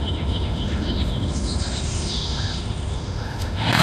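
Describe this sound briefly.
Tractor engine running with a low steady drone whose pitch shifts a few times.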